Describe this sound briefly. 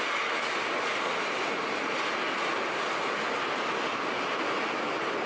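Freight train of tank wagons rolling past: a steady rush of wheels on rails.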